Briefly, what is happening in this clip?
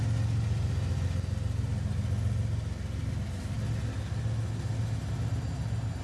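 Union Pacific freight train's diesel locomotives running as they pass, a steady low engine drone from several units in a row.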